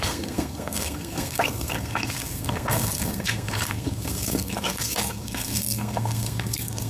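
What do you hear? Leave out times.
A person eating rice and chicken curry by hand close to the microphone.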